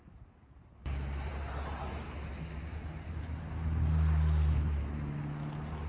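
Road traffic: a low motor-vehicle engine hum comes in suddenly about half a second in, swells to its loudest around halfway and then eases off, like a vehicle passing on the street.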